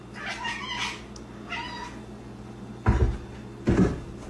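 A cat meowing twice, short calls about a second apart, then two loud thumps about a second apart as it jumps down from the top of a refrigerator onto the kitchen counter.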